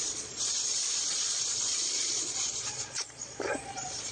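A long, steady hiss of breath drawn or blown through pursed lips while chewing duhat fruit with salt, ending at about three seconds, followed by a sharp click and light rustling.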